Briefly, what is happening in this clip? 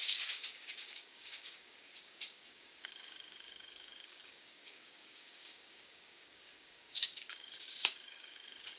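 Small clicks, taps and rustles from a mascara tube and wand being handled, with a few short soft hissing bursts.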